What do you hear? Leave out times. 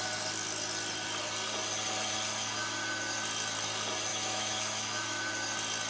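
Gas-powered handheld leaf blower running steadily at a constant throttle, blowing debris.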